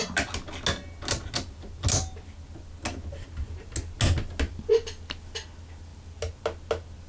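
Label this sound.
cutting plotter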